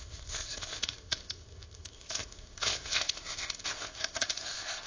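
Foil wrapper of a Pokémon booster pack crinkling and crackling in the hands as the pack is opened, in irregular bursts that are loudest about three seconds in.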